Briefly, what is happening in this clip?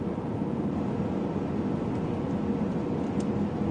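Steady roar of jet airliner cabin noise during the approach descent, engines and airflow with a constant hum.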